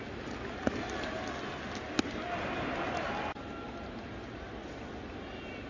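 Ballpark crowd ambience with scattered distant voices from a sparse crowd, and two sharp pops about a half and two seconds in. The ambience drops suddenly to a quieter level a little past halfway.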